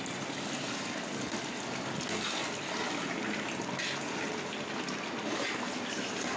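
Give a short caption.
Chicken pieces slid into a large aluminium pot of hot masala gravy and stirred with a long metal ladle: a steady wet sizzle of the cooking gravy, with scattered sharp clinks of the ladle against the pot.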